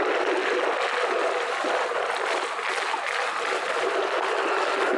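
Steady hiss of splashing, spraying water, with many small scattered ticks.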